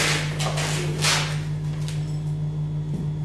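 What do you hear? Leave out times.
The low, steady hum of an engine-driven welder's engine.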